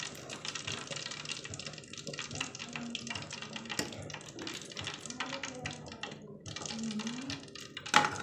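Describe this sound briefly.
Hot oil sizzling and crackling in a karahi as fried pakoras are lifted out with a metal skimmer, the gas just turned off.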